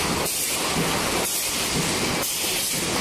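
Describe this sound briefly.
Tinplate coil cut-to-length line running.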